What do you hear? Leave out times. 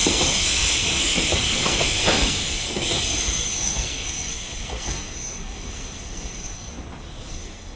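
Freight train rolling slowly past, its wheels squealing high and shrill over a steady rumble of the wagons.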